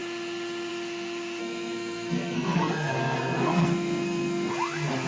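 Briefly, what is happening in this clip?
A Dremel rotary tool running with a steady whine.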